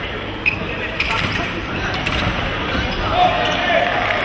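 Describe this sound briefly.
Fencers' shoes thudding and stamping on the piste during foil footwork: a few sharp, irregular knocks over a steady murmur of voices in a large hall.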